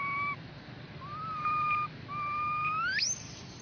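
Young macaque giving contact coos to call its group: three clear, whistle-like calls, each held on one pitch. The third is longer and sweeps sharply up into a high squeal near the end.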